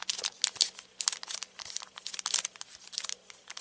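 Foil wrapper of a Mega Man Battle for Power trading-card booster pack crinkling in the hands as it is picked up and handled, a quiet run of irregular crackles.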